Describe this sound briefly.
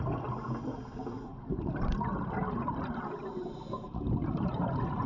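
Underwater sound of scuba diving.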